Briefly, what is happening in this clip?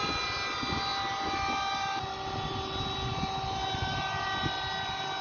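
Handheld electric air pump inflating an air mattress.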